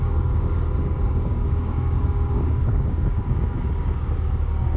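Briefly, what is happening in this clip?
BMW GS adventure motorcycle engine running at a steady cruising speed.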